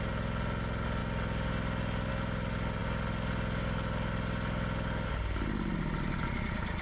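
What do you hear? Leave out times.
John Deere X500 lawn tractor's engine running steadily while parked.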